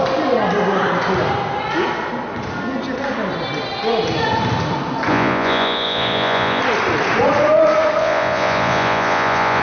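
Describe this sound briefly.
Volleyball match in a gym hall: sharp hits of the ball off hands, arms and floor, echoing in the hall, among the shouts and cheers of players and spectators.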